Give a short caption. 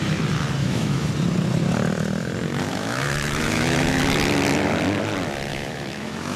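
Vintage motocross bikes' engines revving hard as they race through a dirt-track corner, several bikes in turn, each rising in pitch through the gears and dropping back on the shifts.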